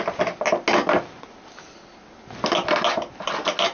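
Die-cut card pieces and small craft tools being handled on a cutting mat: two spells of rustling and light clicking, one in the first second and one in the last second and a half.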